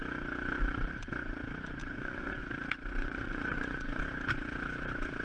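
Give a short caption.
Yamaha WR dirt bike's engine running steadily as it rides a rough trail.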